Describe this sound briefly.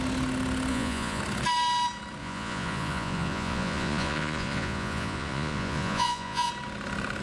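Small Brookville industrial locomotive's engine running steadily, with a steady low drone held through the first two-thirds.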